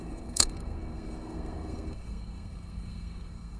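Wind rumbling on the microphone, with a steady low hum that drops away about two seconds in and a single sharp click just under a second in.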